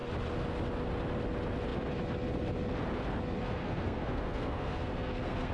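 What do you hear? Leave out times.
Honda CG 160 single-cylinder motorcycle cruising at highway speed: a steady rush of wind noise over the helmet with the engine's drone underneath.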